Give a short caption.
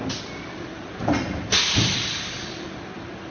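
Paper-tube machine at work: repeated bursts of air hiss.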